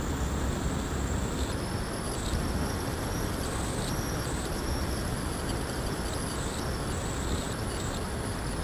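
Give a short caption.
Onboard sound of a Lanyu Raptor RC plane in flight: heavy wind rush over the camera microphone.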